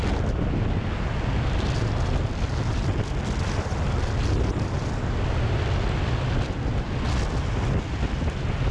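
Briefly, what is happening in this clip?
Loud, steady wind rushing and buffeting over the microphone of a camera on a Kawasaki Ninja 250 moving at road speed, with a few brief stronger gusts.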